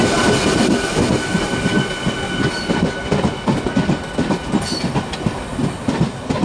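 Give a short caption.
A new RCF-built electric multiple unit (EMU) train passing close by, its wheels clicking rapidly and unevenly over the rail joints, with a thin steady high tone running under the clatter.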